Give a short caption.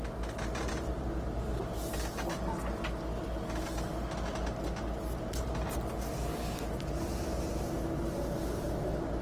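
Rear-mounted diesel engine of a Class A motorhome running with a low, steady pulsing hum, heard from inside the cab.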